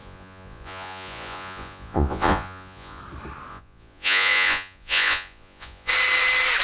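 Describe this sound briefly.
Benchtop drill press running steadily.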